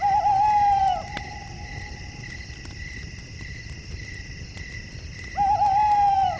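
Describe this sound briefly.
Owl calls at night.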